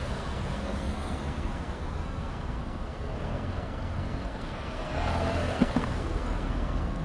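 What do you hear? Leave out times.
Street traffic on a city street: a steady mix of car and heavier vehicle engines and tyre noise, with a low rumble throughout.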